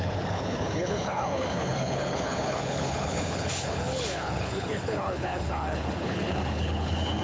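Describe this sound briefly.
Union Pacific diesel locomotive engine running steadily at close range.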